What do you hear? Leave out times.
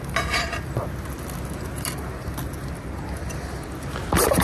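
Metal tongs clinking and scraping on a charcoal grill grate and a cast-iron skillet.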